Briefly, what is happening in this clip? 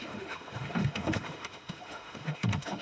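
Small wooden boat at sea.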